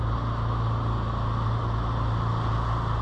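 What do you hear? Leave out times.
Outboard motor of a small speedboat running steadily at speed, with water rushing along the hull and wind on the microphone.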